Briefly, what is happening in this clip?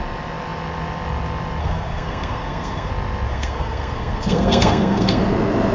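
Road traffic on the bridge overhead.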